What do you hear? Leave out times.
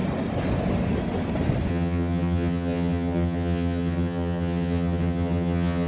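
Freight train tank cars rolling past at speed: a steady rumble of steel wheels on rail, with a clickety-clack as the wheels cross the rail joints.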